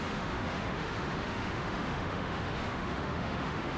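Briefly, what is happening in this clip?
Kawasaki Ultra 310 jet ski running at speed through rough ocean chop: a steady, even rush of wind on the microphone and water spray, with the engine buried underneath.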